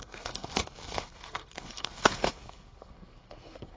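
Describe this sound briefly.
Small cardboard trading-card boxes being handled by hand on a table.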